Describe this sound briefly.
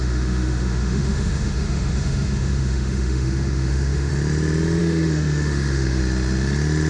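BMW S1000RR inline-four engine heard from on board.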